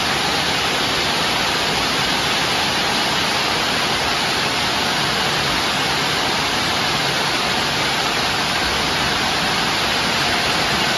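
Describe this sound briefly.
A steady, even hiss that does not change, with no rhythm or separate knocks in it, like static or heavy rain.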